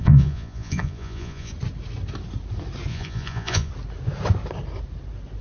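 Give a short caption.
Scattered light clicks and knocks from handling a watchmaker's Jacot pivot lathe and its fitted case.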